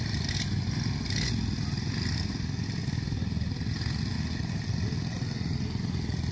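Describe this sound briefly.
Several ride-on lawn mower engines running together steadily while the racing mowers sit stationary, a loud, unbroken engine drone.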